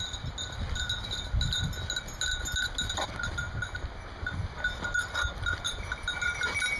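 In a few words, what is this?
dog bell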